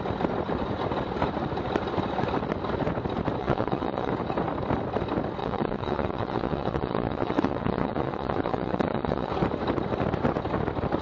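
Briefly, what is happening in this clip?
Maule M7-260 amphibian's engine and propeller running steadily as the floatplane taxis on the water, mixed with the rush of water and spray along the float.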